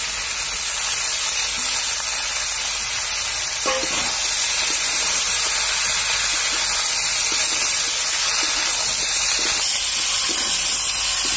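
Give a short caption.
Food frying in oil in a metal wok, sizzling steadily, with a spatula scraping and stirring now and then.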